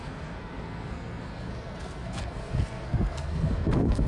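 Low, steady outdoor rumble with a few faint clicks, growing louder over the last second and ending in a sharp knock.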